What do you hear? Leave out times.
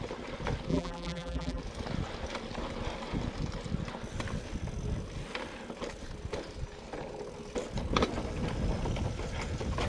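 Mountain bike rolling along a dirt singletrack trail: tyres on dirt and the bike rattling and knocking over bumps, with wind buffeting the camera microphone.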